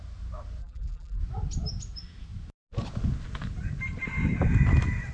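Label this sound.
rooster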